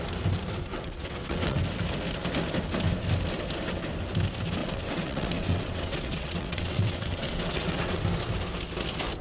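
Hail and heavy rain pelting a car's roof, windscreen and mirrors, heard from inside the car: a loud, steady, dense patter of small ticks.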